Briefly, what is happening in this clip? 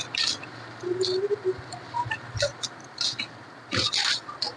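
Plastic 3x3 puzzle cube, freshly oiled, being handled and turned by hand: scattered, irregular clicks and clacks of its pieces, with a few louder knocks.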